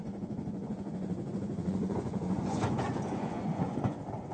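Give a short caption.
A train's coaches running past, with a steady rumble and the wheels clicking unevenly over the rail joints.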